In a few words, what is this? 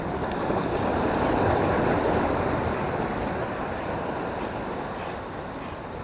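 ocean waves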